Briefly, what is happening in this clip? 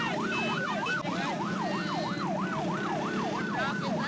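A siren sounding in fast yelps.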